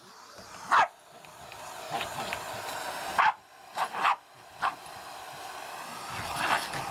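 A dog barks sharply at a running vacuum cleaner, about eight barks in ones and quick clusters. Under the barking the vacuum's motor gives a steady whooshing hum that grows slowly louder as the nozzle is pushed at the crate.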